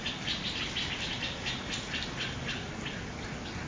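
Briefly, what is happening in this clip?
Garden fountain sprinkler spraying water in a steady hiss, with small birds chirping rapidly over it.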